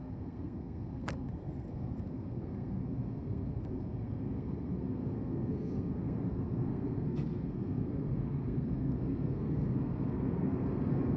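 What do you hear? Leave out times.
A Montreal Metro rubber-tyred train approaching through the tunnel, not yet in the station.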